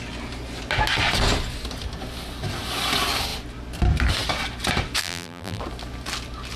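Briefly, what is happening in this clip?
Rustling and a few sharp clanks as a metal baking sheet lined with parchment paper is handled and set down on a stovetop.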